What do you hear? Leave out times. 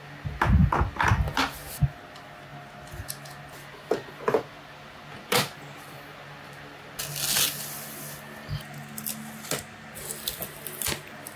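Dell U2422H monitor stand parts being unwrapped and handled: rustling and tearing of the foam wrap, broken by sharp clicks and knocks as the metal parts are picked up, set down and fitted together.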